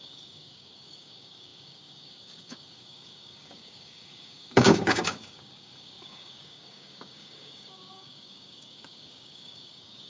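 Steady high chirring of crickets. About four seconds in it is broken by a brief, loud clatter of several quick knocks.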